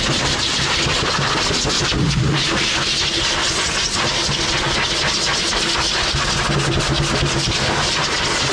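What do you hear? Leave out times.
High-velocity pet dryer switched on and blowing a steady, loud rush of air through its hose and nozzle.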